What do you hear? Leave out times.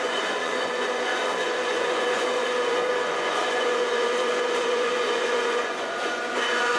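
Ohmi Railway Moha 224 electric railcar heard from inside the car, its motors and gears whining in steady tones under the running noise.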